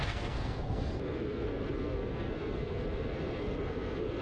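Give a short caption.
Rush and rattle of trains passing close on the next track while the train is moving: passenger coaches.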